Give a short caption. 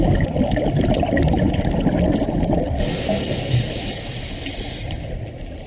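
Scuba diver breathing through a regulator, heard through an underwater camera housing.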